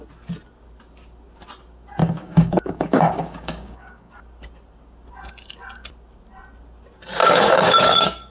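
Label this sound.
ice cubes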